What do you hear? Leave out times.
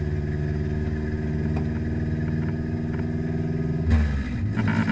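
Car engine heard from inside the cabin, its pitch climbing slowly.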